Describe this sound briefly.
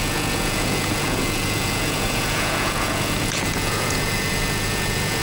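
Steady low electrical hum with constant tape hiss, broken only by a couple of faint clicks.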